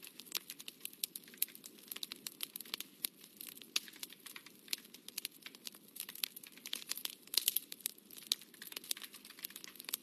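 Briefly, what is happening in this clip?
Dense, irregular crackling and crinkling over a low, steady hiss, with no pause or change.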